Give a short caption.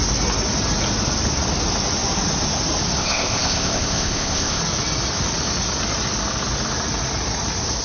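Summer street ambience: a steady high insect buzz, the sound of cicadas, over a continuous low rumble of road traffic.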